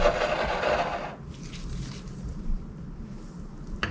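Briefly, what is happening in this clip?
Plate and knife handling on a kitchen countertop.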